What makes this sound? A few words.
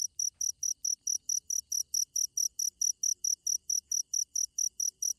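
cricket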